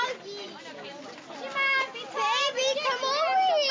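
Children's high voices shouting and calling out, rising to a loud burst from about two seconds in after a quieter start. The shouting is typical of young players cheering on a batter.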